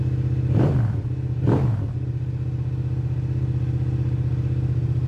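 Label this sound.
motorcycle engine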